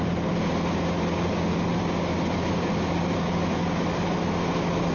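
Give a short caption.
Cessna 150's four-cylinder Continental O-200 engine and propeller droning steadily in flight, heard from inside the cockpit.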